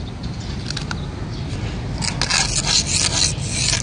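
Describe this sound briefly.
A dry leaf crackling and rustling in short bursts as cats swat and grab at it, over steady outdoor background noise. After a brief dropout, a louder steady rumble of background noise takes over.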